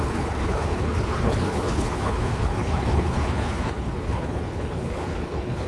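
Escalator running: a steady low mechanical hum and rumble with faint held tones.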